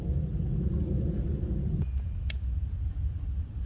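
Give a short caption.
A steady, high-pitched, pulsing insect chorus.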